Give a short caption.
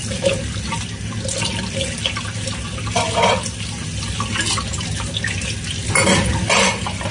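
Kitchen tap running into a stainless steel sink while dishes are washed by hand, with scattered clinks of glass and ceramic dishes being handled and set down.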